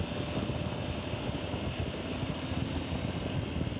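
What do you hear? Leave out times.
Motorcycle riding steadily along a city road: the engine running under heavy wind noise on a handlebar-mounted phone microphone.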